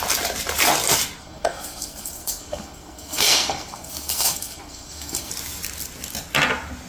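A cardboard product box being handled and opened: scattered rustles and scrapes, with one sharp click about three and a half seconds in, the loudest sound, and a smaller one near the end.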